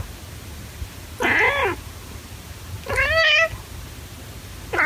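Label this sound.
cat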